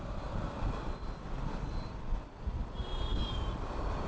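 Riding in road traffic, with a dense low rumble of wind on the microphone and vehicle noise. Faint brief high tones come through about a second in and again around three seconds in.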